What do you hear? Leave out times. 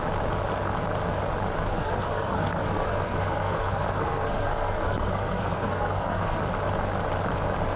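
Steady hiss and low hum of an old optical film soundtrack, with a few faint crackles.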